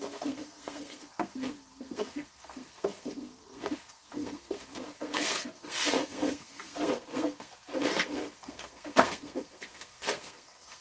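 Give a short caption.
A long wooden rolling pin rolling flatbread dough thin on a floured wooden board.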